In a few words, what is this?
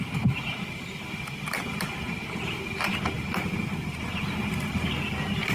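beehive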